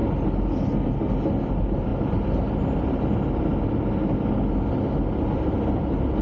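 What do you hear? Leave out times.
Bulldozer's diesel engine running steadily as the machine travels, heard from inside the cab.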